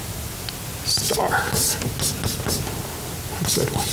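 Chalk writing on a blackboard: short taps and scratchy strokes, starting about a second in.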